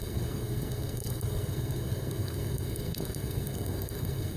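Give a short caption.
Small wood campfire crackling, with a few sharp pops.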